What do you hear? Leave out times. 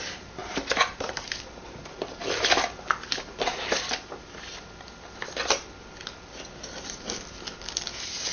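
Cardboard packaging being opened and handled: scattered soft rustles and clicks of box flaps and inserts.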